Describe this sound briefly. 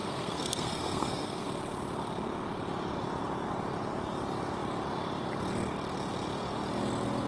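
Model aircraft engine of a scratch-built Ju 87 Stuka running steadily at low throttle.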